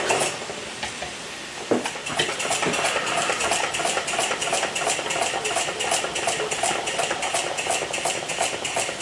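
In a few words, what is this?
model steam engine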